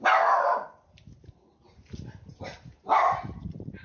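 A dog barking twice, two loud single barks about three seconds apart.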